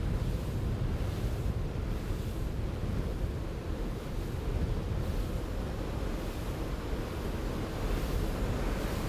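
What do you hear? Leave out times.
Steady wind buffeting the microphone, with a continuous wash of waves and water underneath.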